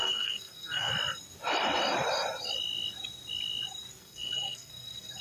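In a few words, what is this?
whistling call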